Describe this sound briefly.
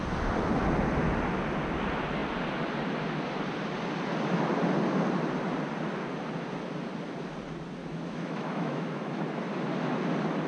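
Sea surf washing onto a sandy beach.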